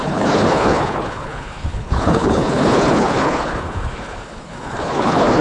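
Small waves breaking and washing up the beach, the surf swelling and fading about three times, with wind on the microphone.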